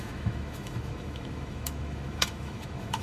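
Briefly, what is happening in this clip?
Handling noise from a rubber grip bumper and a plastic portable hard-drive case: scattered light clicks and taps.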